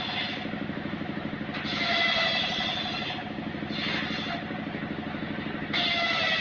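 Engine-driven homemade circular saw bench ripping trembesi (rain tree) timber. A steady engine note runs throughout, and the blade's high whine comes and goes several times as the board is worked through the cut.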